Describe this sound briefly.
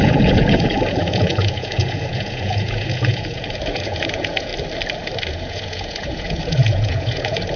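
Underwater sound picked up through a GoPro's waterproof housing.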